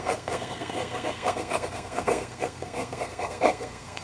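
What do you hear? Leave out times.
Colored pencil drawing on paper: faint, short scratchy strokes as the lines are sketched in.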